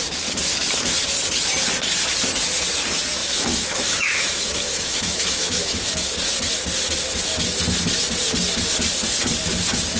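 1500-grade wet and dry paper wrapped on a foam sanding block, rubbed back and forth by hand with light, repeated strokes over the wet clearcoat of a Mazda MX5 boot lid, cutting back orange peel in the lacquer. A brief squeak about four seconds in.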